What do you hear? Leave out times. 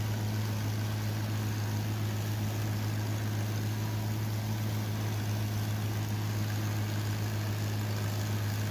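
International Harvester 656 Hydro tractor running steadily under load, driving a New Holland 38 flail chopper through sorghum sudan grass, a continuous loud drone of engine, flail rotor and blower.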